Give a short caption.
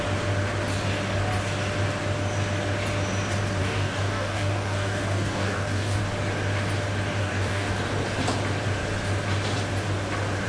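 Steady machinery drone of a poultry processing plant: a constant low hum with a thin steady whine above it, and a few scattered knocks and clinks of metal.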